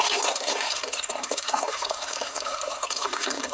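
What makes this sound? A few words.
running water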